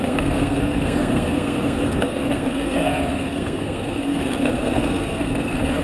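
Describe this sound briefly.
Mountain bike rolling fast down a dry dirt and gravel trail: steady tyre and rolling noise with a constant hum.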